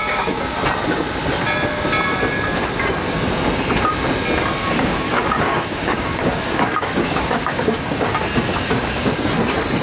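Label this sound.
steam locomotive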